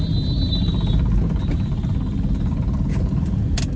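Steady low road and engine rumble inside a moving car's cabin. A faint high whine fades out about a second in, and there is a single click near the end.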